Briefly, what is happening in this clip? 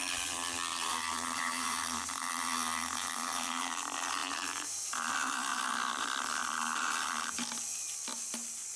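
Motorized equine dental float with a cylindrical abrasive burr, buzzing steadily as it grinds down a horse's incisors. It starts suddenly and stops briefly a few times as the burr is lifted and reset.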